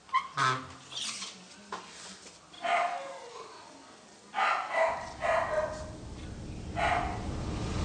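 A dog barking about six times in short single barks. Through the second half, a low rushing noise swells steadily louder until the end.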